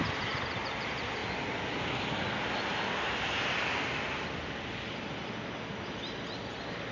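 Distant engine noise from the airport and the road traffic below: a steady rush that swells about three seconds in and then eases off.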